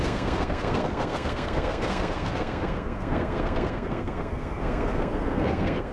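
Steady wind rushing over the microphone of a moving motorcycle, with the motorcycle's engine and road noise underneath.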